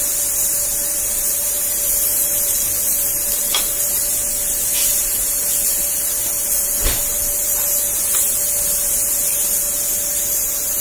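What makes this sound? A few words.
hum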